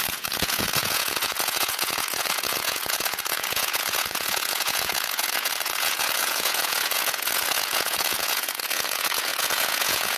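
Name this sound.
fireworks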